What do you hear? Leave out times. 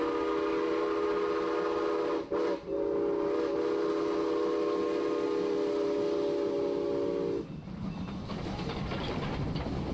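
A grade-crossing bell dings steadily while a steam train rumbles closer.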